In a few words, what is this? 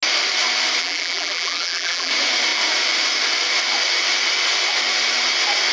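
mixer grinder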